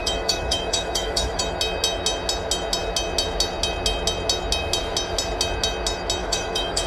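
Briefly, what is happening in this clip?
Diesel locomotives of a Wisconsin & Southern lash-up rumbling as they approach slowly, with a bell ringing in quick, even strikes throughout.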